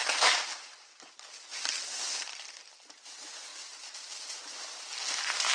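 Plastic bubble wrap crinkling and rustling as it is handled and pulled off a box, in three bursts: about half a second in, around the middle, and near the end. The first burst is the loudest and carries a soft bump.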